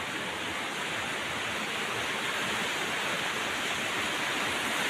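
Shallow, rocky river running over and between large boulders, a steady rush of white water.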